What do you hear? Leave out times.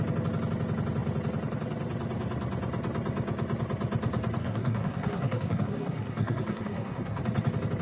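Small inboard engine of a motorized outrigger boat (bangka) running steadily under way, with a rapid, even chugging pulse.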